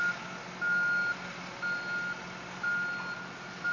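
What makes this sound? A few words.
reversing alarm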